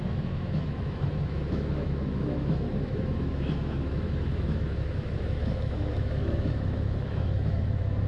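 2020 Honda Gold Wing Tour DCT's flat-six engine running steadily, getting a little louder near the end.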